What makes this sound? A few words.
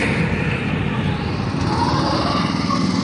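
go-kart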